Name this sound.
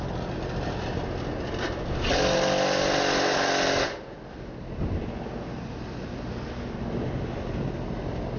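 power tool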